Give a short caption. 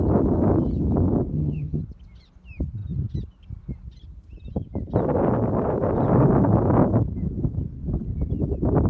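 Wind buffeting the microphone in gusts, with flamingos honking in the distance.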